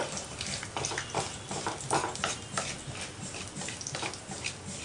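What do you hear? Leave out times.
Peanuts, cashews, mustard seeds and dal frying in hot oil in a nonstick pan, crackling with irregular pops, while a wooden spatula stirs and scrapes through them.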